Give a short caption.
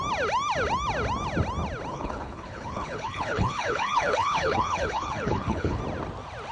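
Police-style siren in a fast yelp.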